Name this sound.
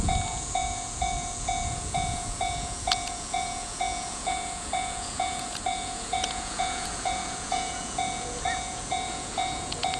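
level crossing bell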